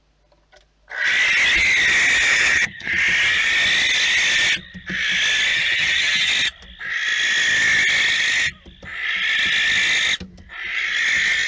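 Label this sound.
barn owl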